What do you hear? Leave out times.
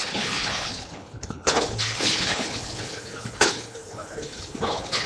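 Automatic vertical sachet-packaging machine with a weigher running through its cycles.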